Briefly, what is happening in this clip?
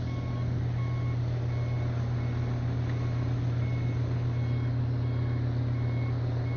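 Heavy snow-clearing machinery, including a loader-mounted snowblower and dump trucks, running with a steady low engine drone.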